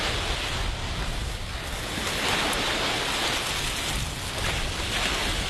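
Wind buffeting the microphone over steady rushing water.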